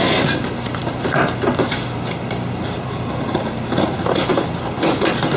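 Utility knife slicing the packing tape on a cardboard box, with cardboard flaps rustling: scraping with scattered sharp clicks, one about one and a half seconds in and a quicker, louder run of clicks and knocks near the end.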